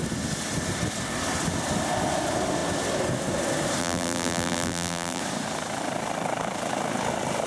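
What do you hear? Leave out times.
Rescue helicopter lifting off and climbing away overhead, its rotor and engines running at a steady loud level with a fast, even rotor beat and a thin steady whine.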